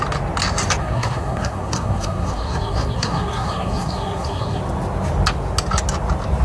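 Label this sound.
hand wrench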